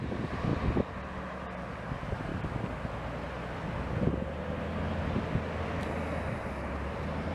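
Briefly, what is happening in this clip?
A New Flyer low-floor transit bus's engine running steadily as the bus drives off.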